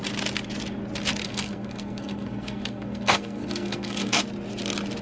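Wax paper crinkling and rustling as it is handled, with irregular crackles and two louder sharp snaps about a second apart a little past the middle.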